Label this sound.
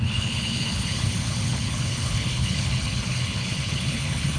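air hiss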